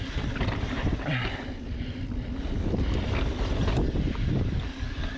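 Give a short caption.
Wind buffeting a GoPro's microphone and a Specialized Enduro mountain bike's tyres rolling fast over a dry dirt trail, with frequent knocks and clatters as the bike hits bumps.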